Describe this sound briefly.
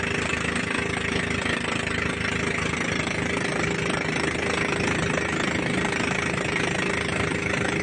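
Motor of a bangka outrigger fishing boat running steadily under way at sea.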